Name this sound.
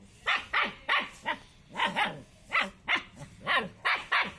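dog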